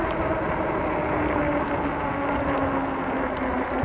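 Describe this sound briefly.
Electric hub-motor whine from a dual-motor e-bike, slowly falling in pitch as the bike loses speed, over a steady rumble of wind and tyres on the road.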